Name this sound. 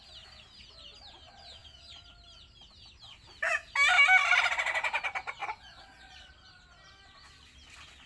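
rooster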